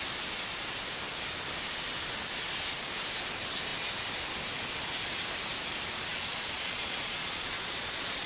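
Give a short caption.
CNC plasma torch cutting metal plate, driven by a 300 A plasma source: a loud, steady, high-pitched hiss from the cutting arc and gas jet.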